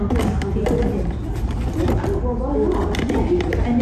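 Background chatter of several people talking, not close to the microphone, with a few sharp clicks, several of them close together near the end.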